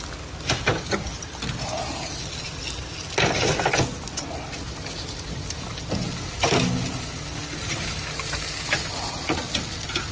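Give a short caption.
Metal tongs clacking against a charcoal grill's grate as cooked chicken pieces are lifted off: about ten sharp, unevenly spaced clicks.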